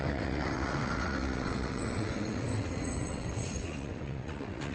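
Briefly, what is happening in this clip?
City street traffic: a steady rumble of vehicles passing that swells and fades.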